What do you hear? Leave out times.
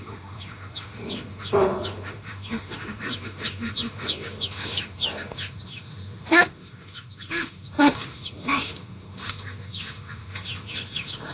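Newly hatched ducklings peeping in many short, high chirps, with scattered lower calls from the sitting ducks.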